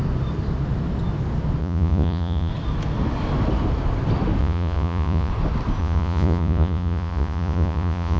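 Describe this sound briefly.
Wind rushing over a helmet-mounted action camera's microphone, with road and traffic noise, while riding an electric scooter through city streets: a steady low rumble that swells and eases, with no engine note.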